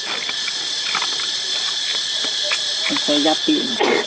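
Steady high-pitched buzzing of insects throughout, with a brief voice-like call a little after three seconds in and a sharp loud knock about four seconds in.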